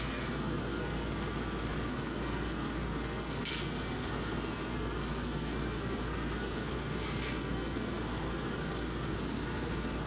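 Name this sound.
kitchen noise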